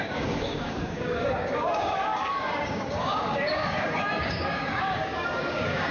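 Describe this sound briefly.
Girls' basketball game in a gymnasium: many players' and spectators' voices calling out over a basketball bouncing on the hardwood floor, all echoing in the large hall.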